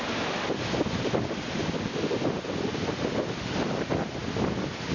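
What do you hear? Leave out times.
Loud, steady rush of a waterfall and whitewater rapids heard at close range.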